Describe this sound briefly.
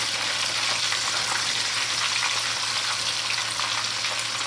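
Chicken deep-frying in hot oil in a wire fry basket: a steady sizzling hiss. A few sharp clicks come from metal tongs knocking against the basket.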